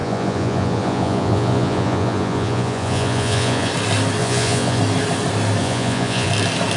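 A large engine running steadily with a low hum, with brief bursts of hiss about three seconds in and again near the end.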